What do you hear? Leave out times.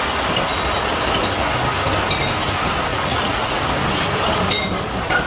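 Cincinnati milling machine running and cutting sprocket teeth into a stack of motorcycle rear-sprocket blanks: a steady metal-cutting din with a faint high whine and a few light clicks.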